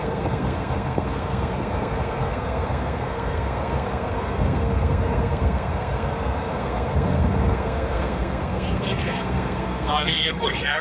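Ambulance van's engine and road noise heard from inside the cab while driving, a steady hum with a faint whine that stops about seven seconds in.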